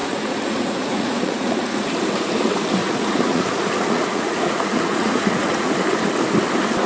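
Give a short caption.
A shallow river running and babbling over rocks and pebbles.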